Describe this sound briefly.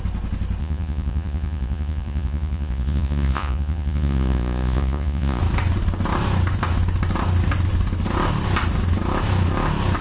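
Yamaha XT660Z Ténéré's single-cylinder four-stroke engine running through a Scorpion carbon slip-on silencer with its noise damper (dB killer) fitted.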